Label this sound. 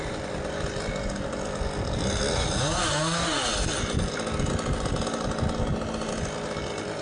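chainsaw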